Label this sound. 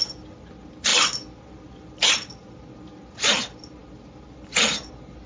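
cat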